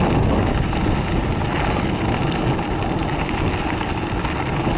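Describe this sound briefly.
Mountain bike riding on a dirt and gravel fire road.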